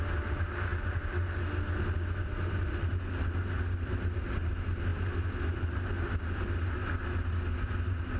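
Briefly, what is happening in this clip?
Steady, loud engine drone and wind rush from a vehicle under way, holding an even level throughout.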